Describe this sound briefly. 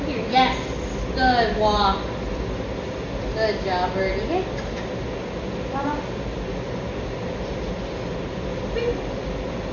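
A scattering of short, soft voice sounds.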